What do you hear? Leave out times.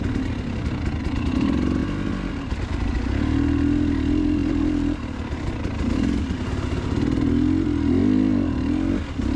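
A motor vehicle engine, loud and close, revving up and down over and over.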